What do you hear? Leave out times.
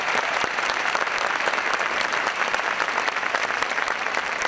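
Large audience applauding steadily, a dense clatter of many hands clapping in a big hall.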